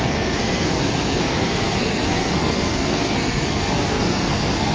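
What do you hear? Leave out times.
Fast creek water rushing between large boulders.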